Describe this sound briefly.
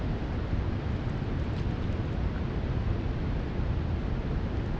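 Steady rushing noise of river water at a dam, mixed with wind buffeting the microphone.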